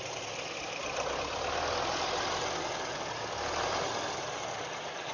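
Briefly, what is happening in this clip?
Farm tractor engine running in deep mud.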